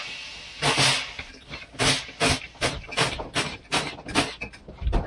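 Torque wrench ratcheting as the bolts of a beadlock wheel's clamping ring are tightened: a string of short clicking strokes, two or three a second, after a brief hiss at the very start.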